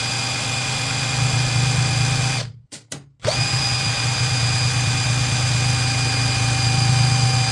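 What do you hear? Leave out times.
Cordless drill running at a steady speed, spinning a large electric motor as a generator that is loaded with a resistance-wire coil: a steady whine over a low hum.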